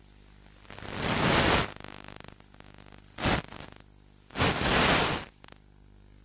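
Loud bursts of radio static hiss from an analog Fatshark FPV video downlink, three swells that cut off sharply, over a faint steady hum. The hiss is the sign of the receiver losing signal as the wing flies low and banks.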